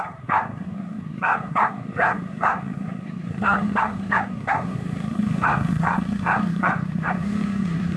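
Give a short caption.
A dog barking repeatedly at a Coolster 110 kids' ATV, in quick bursts of two to five barks. Under the barking, the ATV's small 110cc four-stroke engine runs steadily as it rides around the yard.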